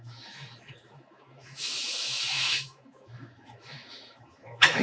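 A weightlifter's forceful hissing exhale, about a second long, during a leg extension rep. A second sharp exhale starts near the end.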